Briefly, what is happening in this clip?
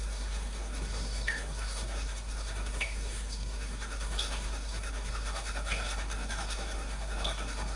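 Graphite pencil scratching on smooth drawing paper as hatching strokes are laid into the shading.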